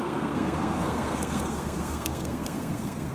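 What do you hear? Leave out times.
Steady road traffic noise that swells and fades.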